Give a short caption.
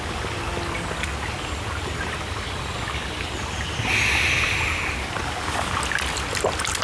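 Shallow stream trickling faintly over stones.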